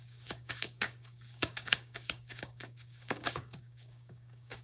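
Oracle cards being shuffled and handled: a run of short, irregular flicks and snaps of card stock, over a faint steady low hum.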